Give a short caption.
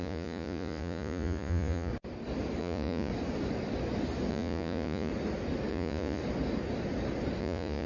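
Steady outdoor background rumble.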